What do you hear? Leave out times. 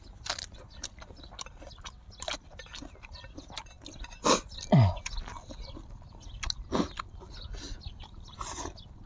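Close-up eating sounds of spicy instant noodles and lettuce: slurping, chewing and crunching, with many short, sharp mouth smacks and clicks.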